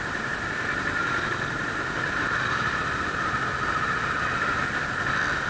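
Kawasaki ER-6f's parallel-twin engine running at low speed, heard faint and muffled as a steady hissing drone that dips slightly in pitch about halfway through.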